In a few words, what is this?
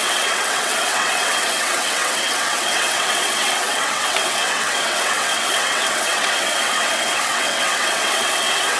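hair dryer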